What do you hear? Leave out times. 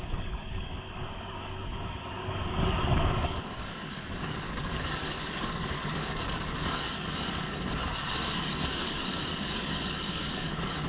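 Motorcycle engine running on the move, with wind rushing over the helmet-mounted microphone.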